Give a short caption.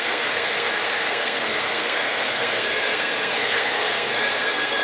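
Handheld hair dryer blowing steadily over wet watercolour paper to dry the paint: an even rush of air with a faint thin whine.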